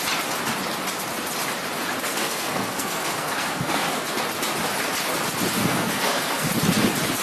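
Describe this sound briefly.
Heavy rain pouring down in a storm: a dense, steady hiss full of the close patter of drops.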